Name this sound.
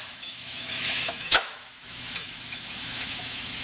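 hiss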